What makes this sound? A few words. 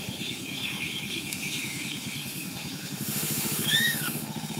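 outdoor ambience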